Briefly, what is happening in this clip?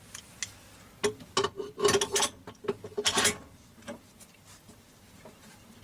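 Metal clinking and rattling as a steel spindle handle is fitted into a Myford lathe's spindle: a couple of light clicks.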